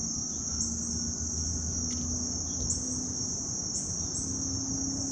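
Steady high-pitched trill of insects in the background, unbroken throughout, over a faint low hum.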